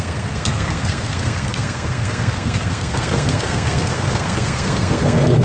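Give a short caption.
Steady rain falling.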